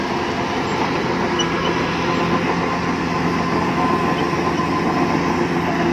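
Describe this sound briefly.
Heavy construction machinery's diesel engine running steadily.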